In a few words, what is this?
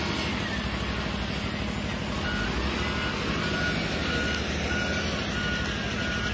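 wheel loader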